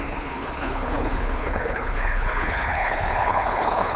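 Road traffic on a town street: a passing vehicle's tyre and engine noise swells about two and a half seconds in, then eases off.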